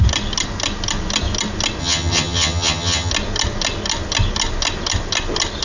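Mechanical analog chess clock ticking faintly and evenly, about four ticks a second.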